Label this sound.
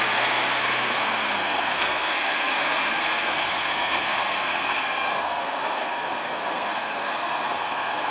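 car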